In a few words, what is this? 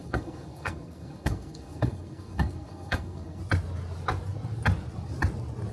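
footsteps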